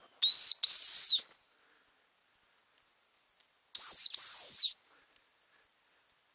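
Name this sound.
whistle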